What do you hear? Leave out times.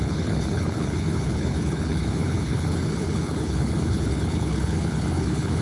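The four Wright R-1820 Cyclone nine-cylinder radial engines of a Boeing B-17G Flying Fortress run steadily on the ground with their propellers turning, while the bomber stands still. The sound is loud and even throughout, with no change in engine power.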